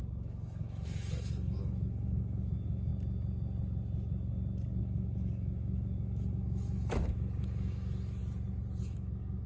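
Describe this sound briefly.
A car engine idling steadily with a low rumble.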